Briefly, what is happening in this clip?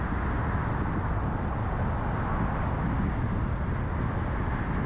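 A car driving: steady tyre and engine noise, heaviest in the low end, with no distinct events.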